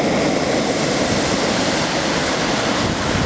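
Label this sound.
waterfall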